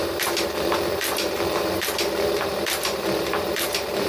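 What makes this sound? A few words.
sewing machine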